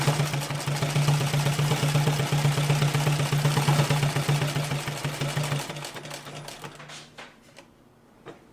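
Consew 229 post-bed triple-feed sewing machine stitching leather at a short stitch length of 16 stitches per inch: a fast, even mechanical clatter over a steady hum. It slows and stops about six and a half to seven and a half seconds in, followed by a couple of light clicks near the end.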